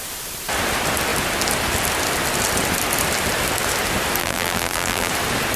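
Campfire burning: a steady hiss with many small pops and crackles, starting abruptly about half a second in.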